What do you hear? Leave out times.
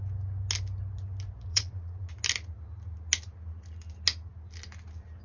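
Pressure flaking a Flint Ridge flint point: sharp clicks as small flakes snap off the edge under the flaker.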